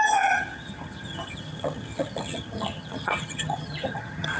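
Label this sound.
rooster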